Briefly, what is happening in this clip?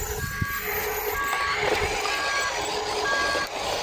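Huina RC dump truck's electric drive whining as it runs over rough dirt.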